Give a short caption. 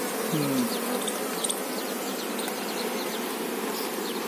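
Honey bees buzzing steadily over a brood frame lifted from an opened hive, the even hum of many bees at once.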